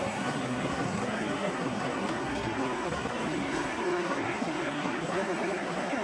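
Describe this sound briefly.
A 2004 Hurco VM1 CNC vertical machining center running under power, with coolant pouring from the nozzles around the spindle, giving a loud, steady wash of machine and liquid noise.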